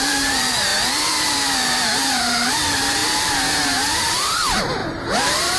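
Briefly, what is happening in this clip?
FPV racing quadcopter's brushless motors and propellers whining, the pitch wavering up and down with the throttle.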